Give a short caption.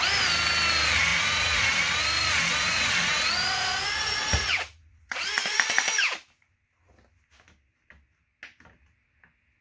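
Cordless drill boring a concealed-hinge cup hole into hard red oak through a Kreg hinge jig.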